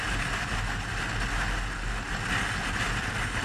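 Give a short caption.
Mercedes-Benz W126 car running steadily: a low engine hum under an even hiss, with no changes.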